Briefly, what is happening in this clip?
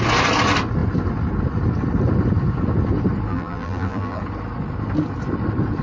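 Small boat's outboard motor idling with a steady low rumble.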